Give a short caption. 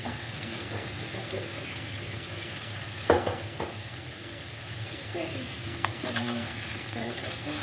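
Goat meat and browned onions frying in hot oil in a metal karahi, sizzling steadily, stirred with a slotted metal spatula that scrapes and knocks against the pan a few times.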